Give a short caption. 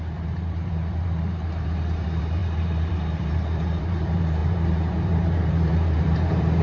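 Narrow-gauge diesel locomotive running steadily as it approaches with a cargo train.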